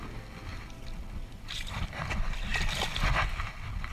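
A carp splashing in shallow water as it is released, loudest in a flurry of splashes in the middle, over a steady low rumble of wind on the microphone.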